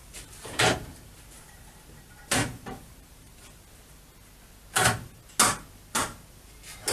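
Metal clunks and clicks from the cast tables and fittings of a Holzmann 305 PRO jointer-planer being handled while the machine is switched off: about seven sharp, irregular knocks, the loudest two near the middle, as the jointer table is lifted and set back down.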